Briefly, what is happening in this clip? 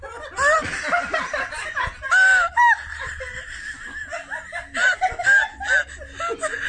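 People laughing hard, high-pitched and almost without a break.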